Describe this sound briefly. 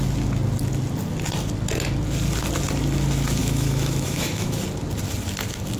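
Bubble wrap and thin plastic wrapping crinkling and crackling as hands handle and peel it, with scattered sharp crackles.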